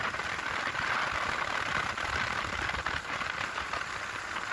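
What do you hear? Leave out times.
Motorcycle engine running while riding, mixed with wind noise on the microphone.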